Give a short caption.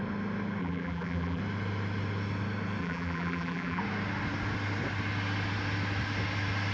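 Twin rear-mounted turbofan engines of a taxiing E-11A jet whining at low taxi power.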